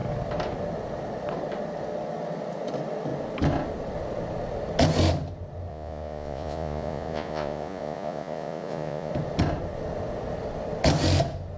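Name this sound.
cordless driver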